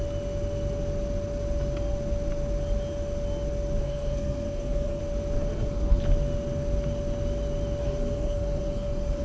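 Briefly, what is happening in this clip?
Low, steady rumble of a vehicle moving through town, with a single high whine held at one pitch throughout.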